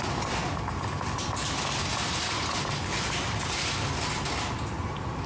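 Ragdoll cat grooming another cat: a run of rasping tongue strokes through fur with small clicks, recorded close up.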